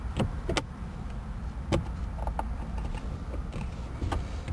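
Plastic center-console trim being handled and worked loose from its clips, giving a handful of sharp clicks and knocks over a low steady rumble.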